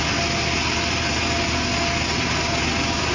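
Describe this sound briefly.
Homemade band sawmill running steadily as its blade rips lengthwise through a trembesi (rain tree) beam.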